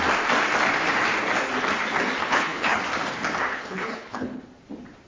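Audience applauding, dying away about three and a half to four and a half seconds in.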